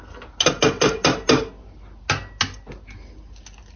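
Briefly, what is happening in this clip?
Raw eggs being cracked one by one into a tall clear beaker: scattered sharp taps and cracks of eggshell.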